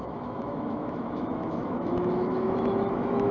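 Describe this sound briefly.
Semi-truck engine and road noise heard from inside the cab, growing louder.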